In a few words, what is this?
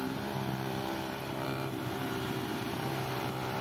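vehicle engine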